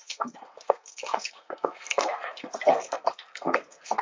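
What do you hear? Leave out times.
Footsteps and shuffling scuffs of several people on sandy, gritty stone steps and floor, irregular.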